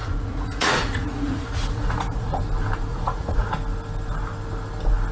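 A wooden spoon knocks twice against a stainless steel pot of thick potato soup, the first knock right at the start and the second about half a second in. Faint scattered ticks and light clicks follow as the soup is stirred, over a steady low hum.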